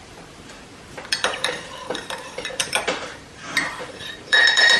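Dishes and cutlery clinking and clattering in a kitchen: scattered light clicks, then a quick run of loud, ringing clinks near the end.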